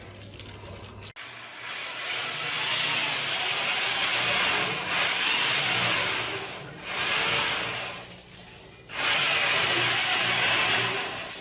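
Electric drill spinning a spring-cable drain-cleaning drum to clear a blocked floor drain. It runs in about four bursts from about one and a half seconds in, its whine rising and falling as the speed changes, with short pauses between.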